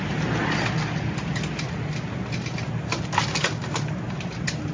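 Scattered light clicks and taps of hands handling parts at a car's headlight and grille, with a short rustle about a second in, over a steady low hum.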